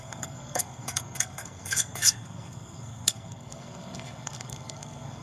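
A metal spoon clinking and scraping against a camp frying pan and pot as fried meat is scooped out: about eight quick taps and scrapes over the first two and a half seconds, and one last clink a little after three seconds.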